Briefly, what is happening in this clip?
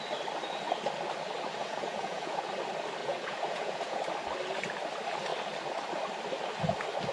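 Small forest waterfall splashing down over rocks into a stream, a steady rush of water, with a few faint high chirps now and then.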